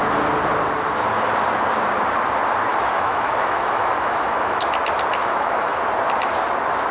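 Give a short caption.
Red-breasted sapsucker pecking at tree bark.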